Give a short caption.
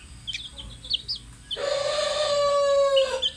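Junglefowl calling.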